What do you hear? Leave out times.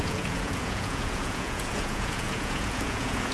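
Steady rain falling and pattering on stone and paving.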